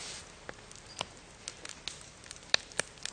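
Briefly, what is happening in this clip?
Wood fire crackling in a fire pit.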